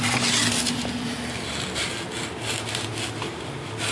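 Utility knife blade cutting through the foam of an RC flying wing: irregular scratchy rasps as the blade is drawn through the foam, with a few sharp clicks, over a faint steady hum in the first second or so.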